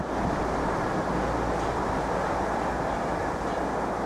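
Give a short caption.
Freight train of double-deck car-carrier wagons rolling past at close range, wheels clicking over the rails.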